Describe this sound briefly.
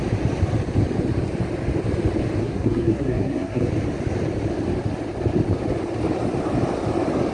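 Strong wind buffeting the microphone in an uneven low rumble, over the steady wash of ocean surf breaking on the beach.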